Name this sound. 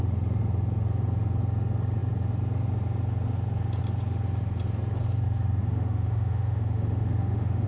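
snowmobile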